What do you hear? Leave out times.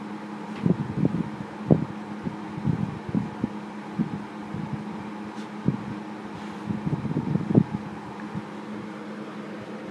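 Steady low mechanical hum, with irregular soft bumps and rubbing from a handheld phone microphone being jostled while a ball python is held.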